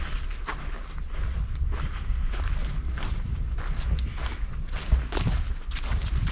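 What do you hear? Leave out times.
Footsteps of a hiker walking steadily along a dirt forest trail covered in fallen leaves, a continual run of soft crunches and scuffs, over a steady low rumble.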